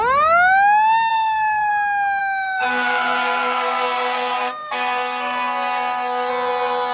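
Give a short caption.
Fire apparatus sirens.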